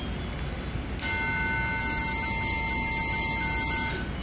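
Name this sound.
horn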